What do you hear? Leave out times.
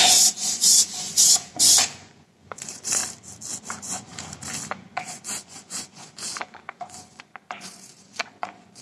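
A small hand roller being rolled back and forth over a bed of plastic tube beads, inking their tops with white ink.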